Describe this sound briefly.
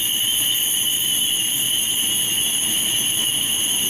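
Kagura suzu, a Shinto bell tree of small brass bells, shaken without pause by a shrine maiden as she dances.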